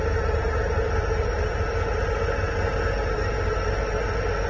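Diesel locomotives of a slow-moving freight train passing, among them an EMD SD70ACe: a steady deep engine rumble with a constant hum, without break.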